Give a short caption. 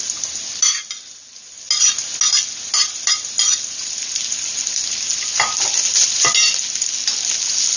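Sliced bitter melon tipped into a hot frying pan with SPAM and shallots and stir-fried with chopsticks.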